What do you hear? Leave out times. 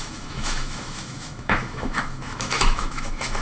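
Hands unwrapping and opening a box of hockey cards: rustling and tearing of wrapping and cardboard in several bursts, with sharp clicks and taps in between.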